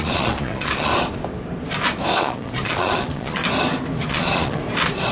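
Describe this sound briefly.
Green silver birch being turned on a foot-powered pole lathe.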